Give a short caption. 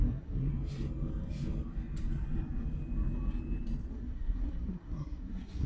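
Cabin noise inside a small electric minibus on the move: a steady low rumble from the road, broken by repeated sharp clicks and rattles.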